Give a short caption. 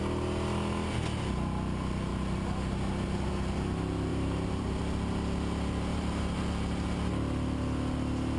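Motorcycle engine running at road speed, heard from the rider's own bike, its pitch shifting up and down several times as the throttle changes, over a steady rush of wind and road noise.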